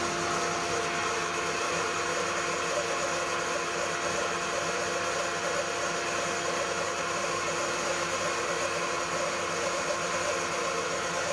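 Pillar drill running with a 15 mm Forstner bit boring into a composite decking pad, with dust extraction sucking at the cut. A steady hum over an even rushing noise.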